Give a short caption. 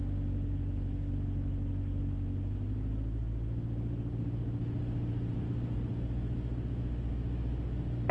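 Cabin drone of a 1966 Mooney M20E's four-cylinder Lycoming engine and propeller, steady at reduced power on approach to the runway.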